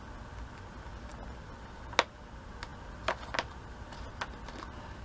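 A knife clicking and tapping against a foil cake tin and plate while a soft sponge cake is cut and a slice served, about five short sharp ticks with the loudest a little over one and a half seconds in, over a low steady room hum.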